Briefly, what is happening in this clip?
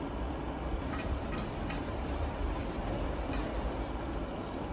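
A steady low rumble.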